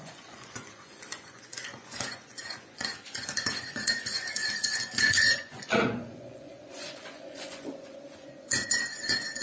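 Metal teaspoon stirring freshly brewed coffee in a cup, clinking against the sides over and over, with one louder clink about five seconds in and a ringing tone that hangs on between strikes.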